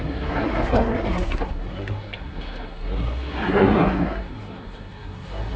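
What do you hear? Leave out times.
2WD Ranger pickup driving over a rough, rocky dirt road.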